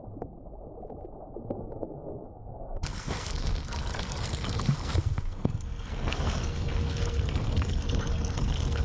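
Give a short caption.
Loud, continuous water sloshing against a kayak hull, mixed with wind on the microphone.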